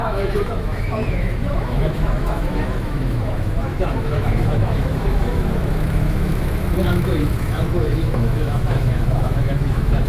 廣州街, Wanhua Dist., Taipei City - SoundWalk